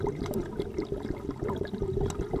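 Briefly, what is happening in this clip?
Scuba diver breathing through a regulator underwater.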